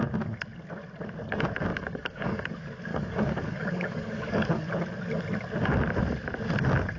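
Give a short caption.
Water rushing and splashing along the hull of an RS Aero sailing dinghy under way, with wind buffeting the microphone. The loudness rises and falls unevenly with the gusts and waves.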